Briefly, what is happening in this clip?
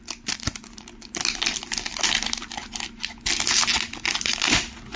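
Metallised plastic wrapper of a Naruto Kayou trading-card booster pack being torn open by hand.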